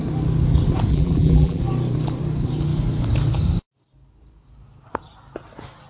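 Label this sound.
footsteps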